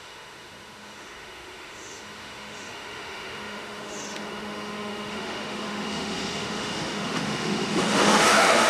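Two coupled GTW 2/6 diesel railcars approaching: a steady engine hum grows louder, then the train noise rises sharply about seven and a half seconds in as it reaches the crossing.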